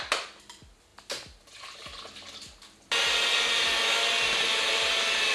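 A few knocks and clatter, then about three seconds in an electric hand mixer switches on and runs steadily at one speed, its beaters working yeast dough in a plastic bowl.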